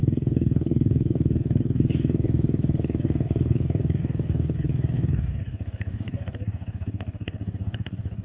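Dirt bike engine running close by at a steady, unchanging pitch, dropping to a noticeably quieter level just past halfway. A few faint clicks in the second half.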